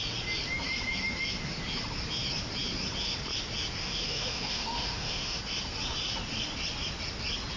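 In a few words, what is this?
insects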